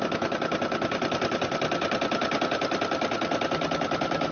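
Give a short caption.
Computerised embroidery machine stitching out a design on a baby romper, the needle hammering in a fast, steady rhythm.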